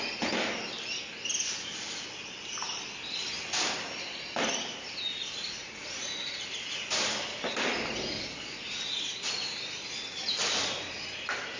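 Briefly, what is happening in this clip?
Canaries chirping and twittering throughout.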